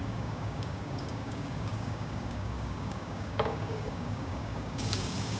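Prawns and cabbage frying in a pan with a steady sizzle, with chopsticks ticking against the pan and a sharper knock about three and a half seconds in and again near the end.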